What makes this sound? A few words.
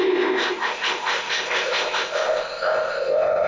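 model train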